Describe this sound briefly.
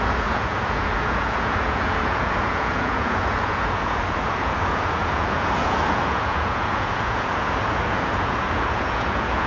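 Steady road traffic noise at a city street intersection: cars running and passing.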